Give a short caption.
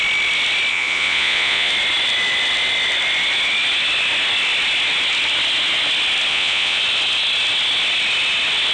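Hand-held concrete cut-off saw cutting into a concrete slab: a steady high whine that dips and rises a little in pitch as the blade loads in the cut.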